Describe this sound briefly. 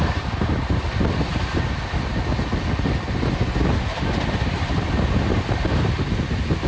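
Passenger train running along the track, heard from inside a sleeper coach: a loud, steady rushing rumble.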